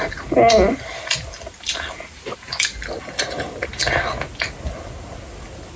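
A child chewing a soft hotteok, with soft mouth clicks and smacks throughout. A short vocal sound just under a second in is the loudest moment.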